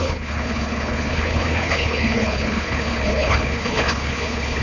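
JCB tracked excavator's diesel engine running steadily, a constant low hum under an even rushing haze. The sound drops out for a moment at the very end.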